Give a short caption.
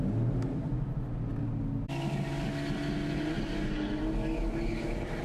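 Cars driven hard, heard from inside a following car: the engine revs up and down again and again with gear changes and throttle lifts, over tyre squeal from cars sliding sideways. The sound jumps abruptly several times.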